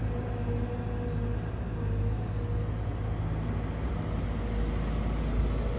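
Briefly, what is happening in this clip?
Diesel engine of a Sumitomo SH210-6 hydraulic excavator running steadily under working load as it loads a dump truck. The engine note swells a little as it works.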